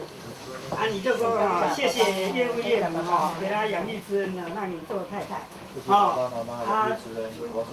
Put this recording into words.
Traditional Wedding Ceremony, Sony Hi-MD MZ-RH1 +Sony ECM-MS907